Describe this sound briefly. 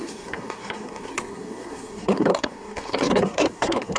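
Antique Singer hand-crank sewing machine and its wooden base knocking and clattering as they are handled, in two irregular spells of sharp knocks, over a steady background hum.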